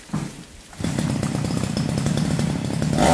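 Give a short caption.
A few knocks.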